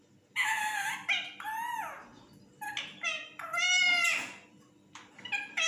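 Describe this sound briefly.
Indian ringneck parakeet calling in four drawn-out bursts, each a string of rising and falling calls, with short pauses between them.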